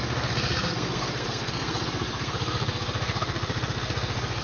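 A hand tractor's engine running steadily with a fast, even beat while it pulls a loaded trailer.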